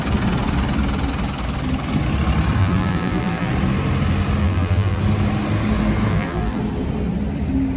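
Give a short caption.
Bus engines running at a bus station.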